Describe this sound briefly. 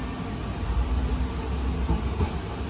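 Siemens LRV4 light-rail car running along the track, heard from inside the passenger cabin: a steady low rumble of the moving car.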